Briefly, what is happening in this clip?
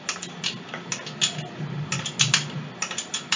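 Click-type torque wrench ratcheting in quick, irregular runs of sharp clicks, with pauses, as the small-block Chevy's main bearing cap bolts are run down and torqued in steps.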